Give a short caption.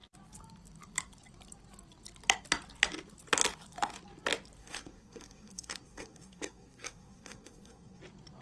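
A person chewing chalk coated in clay paste close to the microphone.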